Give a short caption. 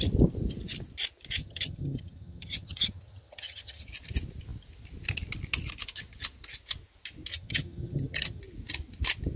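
A knife blade scraping rust and crusted deposits off the metal body of a submersible well pump in quick repeated strokes, with dull knocks from the pump being handled.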